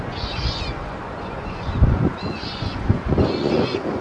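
Wind buffeting the microphone in gusts, with a few short, high chirps over it.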